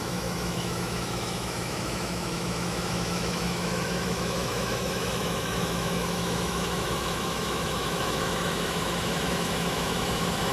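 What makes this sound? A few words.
street sweeper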